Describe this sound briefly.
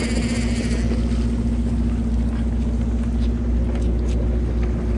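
Fishing boat's engine running steadily with a low drone and a constant hum.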